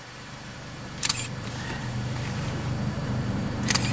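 Camera shutter clicking twice, about a second in and again near the end, over a steady low hum that slowly grows louder.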